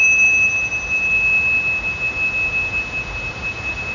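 A pair of tingshas, small Tibetan hand cymbals, ringing on after being struck together: one clear, high, sustained tone that slowly fades, with a fainter higher overtone dying away about one and a half seconds in.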